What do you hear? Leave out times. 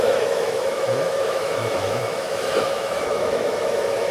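BaByliss Pro Silence 2200W AC-motor hair dryer running steadily: a rush of air over a steady hum.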